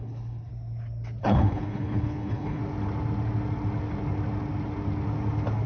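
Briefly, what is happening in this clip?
Charles CH-430 metal lathe running under power: its 5 hp motor hums steadily while the headstock levers are shifted with clicks and clunks.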